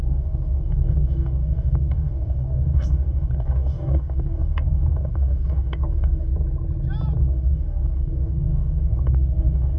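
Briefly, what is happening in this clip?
Small outboard motor on a fishing kayak running steadily at slow trolling speed, a constant low drone with a steady hum, with scattered light knocks and clicks.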